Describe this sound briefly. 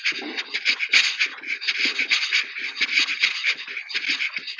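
Footsteps of someone walking, a continuous run of scraping, crunching steps with short breaks between them.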